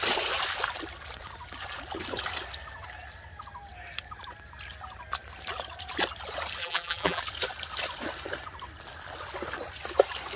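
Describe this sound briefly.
Shallow river water splashing and sloshing as a child wades through it and scoops with his hands, with many irregular splashes.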